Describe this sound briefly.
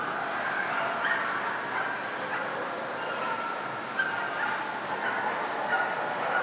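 Dogs barking and yipping, many short repeated calls over a steady background din.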